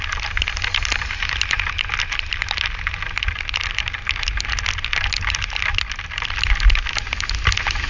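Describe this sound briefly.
Rain and road spray pattering on a moving camera, with a constant low wind rumble and the hiss of wheels on wet pavement.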